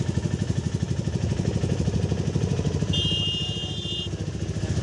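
Small auto rickshaw engine running with a rapid, steady pulsing beat. About three seconds in, a high-pitched horn beeps once for about a second.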